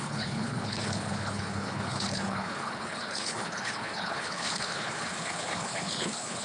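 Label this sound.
fillet knife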